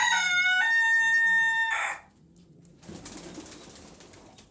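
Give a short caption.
King and French Mondain pigeons cooing low, with a few short noisy rustles.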